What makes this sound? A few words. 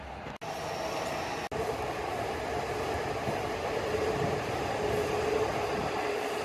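train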